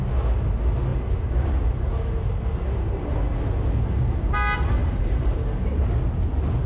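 City street traffic with a steady low rumble of passing cars, and one short vehicle-horn toot about four seconds in.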